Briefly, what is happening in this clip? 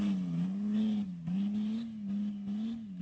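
Off-road 4x4 engine under load, its pitch rising and falling over and over as the throttle is worked.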